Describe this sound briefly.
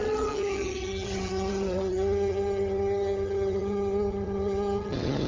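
Kawasaki ZX-6R 636 cc inline-four through an SC-Project slip-on exhaust: revved up and dropped back to idle, idling.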